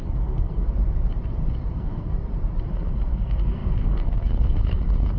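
A car's engine and road noise, picked up inside the cabin by a dashcam: a steady low rumble with a few faint clicks.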